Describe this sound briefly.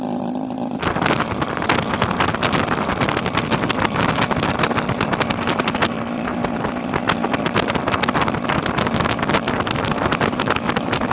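Motorcycle engine running steadily while riding along a road.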